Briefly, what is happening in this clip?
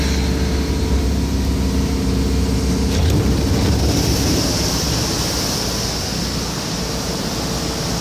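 Seibu 2000 series electric train standing at a station with its equipment running.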